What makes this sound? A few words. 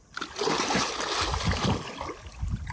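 water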